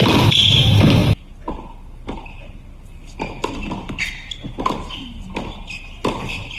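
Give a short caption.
Tennis ball being struck and bouncing on a hard court.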